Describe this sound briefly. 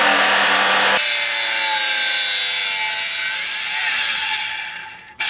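Abrasive chop saw cutting steel angle brackets, throwing sparks.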